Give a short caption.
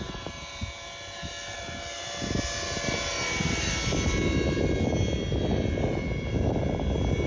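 Electric RC helicopter (Align T-Rex 450 mechanics, brushless motor on a 3S battery) in flight: a steady whine of the motor and gears with the rotor hum, its pitch gliding up and down as it flies about.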